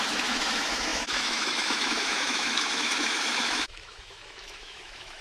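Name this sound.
creek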